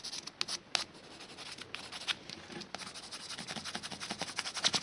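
A pencil scratching and rubbing on paper pressed over an exhaust silencer cartridge as its outline is traced. The strokes are quick and repeated, with a few sharper ticks.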